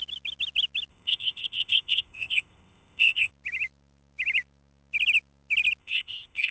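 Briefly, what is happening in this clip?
A small bird chirping in quick runs of short high chirps with brief pauses.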